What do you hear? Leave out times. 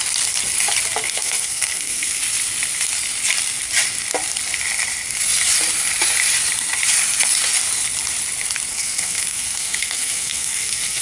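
Bacon sizzling in a steel frying pan over a small camp stove: a steady hiss full of small crackles and pops.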